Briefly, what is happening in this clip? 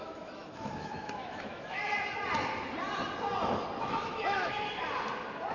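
Several people shouting over one another in a large echoing sports hall, with a few dull thuds of kicks and punches landing on gloves and pads.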